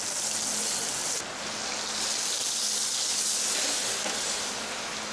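Hot brown butter sizzling as it is spooned over a just-seared pork chop, a high hiss in two stretches, the first stopping about one and a half seconds in and the second starting about half a second later, over a steady low hum.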